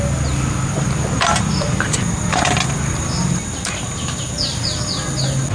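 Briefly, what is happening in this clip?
Steady high-pitched drone of crickets and other insects, with a few sharp clicks and knocks.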